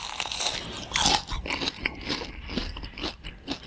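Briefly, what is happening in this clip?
Biting into a crispy breadcrumb-coated fried chicken nugget.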